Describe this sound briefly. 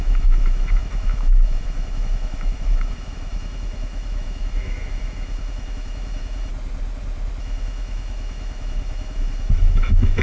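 Kawasaki KLR 650 single-cylinder engine running steadily as the bike rides a rocky dirt track.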